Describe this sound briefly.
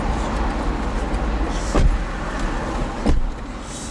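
Passengers getting into the back seat of a BMW 5 Series sedan, with rustling and a bump.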